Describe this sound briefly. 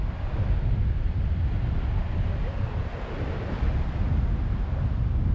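Heavy surf breaking and washing against a pier, with strong wind buffeting the microphone in a steady deep rumble.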